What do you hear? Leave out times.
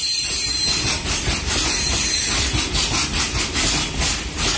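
Long rake of BOXN open freight wagons rolling past close by: steel wheels clatter over the rail joints in a repeating pattern over a continuous rumble.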